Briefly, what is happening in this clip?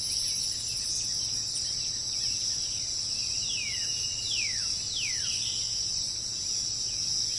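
Steady chorus of crickets and other insects, a high continuous trill, with a bird giving short falling whistles in twos and threes now and then.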